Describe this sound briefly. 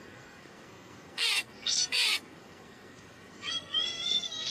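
Crow cawing.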